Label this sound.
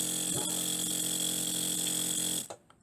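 model steam engine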